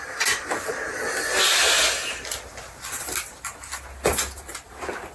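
Steam iron hissing briefly about one and a half seconds in, among light clicks and knocks from the iron and clothes being handled.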